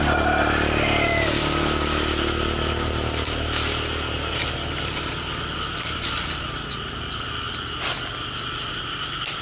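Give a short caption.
Countryside sounds: birds chirping in short rapid trills over a steady high insect drone, with scattered clicks.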